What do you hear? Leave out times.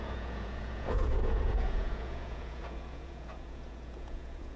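Desktop PC in a Thermaltake case powering on: its fans spin up into a steady hum.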